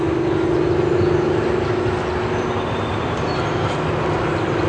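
A Bulleid Pacific steam locomotive running out of sight, heard as a steady distant rumble with a faint held hum.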